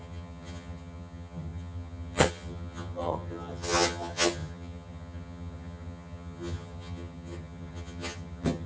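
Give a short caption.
Sporadic sharp clicks and knocks from Nerf blasters firing and foam darts striking objects.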